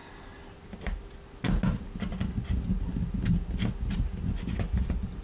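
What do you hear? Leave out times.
Small screwdriver driving a screw into the plastic bottom cover of a Samsung netbook lying on a wooden table.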